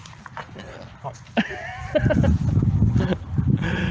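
A dog close to the microphone, its breathing and snuffling mixed with rustling and knocking as it nuzzles over the phone in the grass, from about two seconds in.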